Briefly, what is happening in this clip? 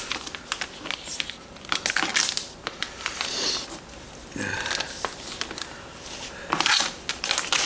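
Clear plastic wrapping crinkling and tearing as it is peeled off a cardboard box by hand, in irregular bursts of rustling.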